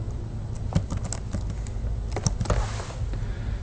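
Typing on a computer keyboard: irregular key clicks as a word is typed into a code editor, with a low steady hum underneath.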